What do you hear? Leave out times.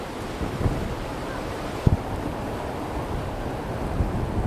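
Heavy rain falling steadily, an even hiss throughout.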